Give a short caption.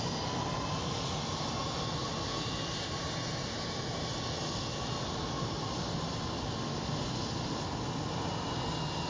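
Boeing C-17 Globemaster III's four Pratt & Whitney F117 turbofan engines running as the aircraft taxis.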